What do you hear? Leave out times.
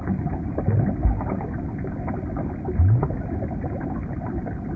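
Steady low rush of river water around a hand holding a brown trout in the shallows, with a few short splashes or knocks here and there.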